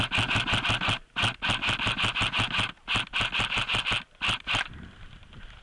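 M4-style airsoft rifle firing full-auto in four bursts of rapid, evenly spaced shots, the last burst short. The firing stops about five seconds in.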